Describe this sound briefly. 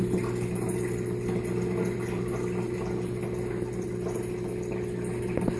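Steady low hum.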